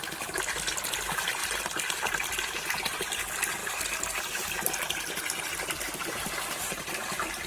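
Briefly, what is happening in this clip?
Shallow muddy water splashing and trickling steadily, with many small clicks, as a plastic toy excavator is pushed through it by hand.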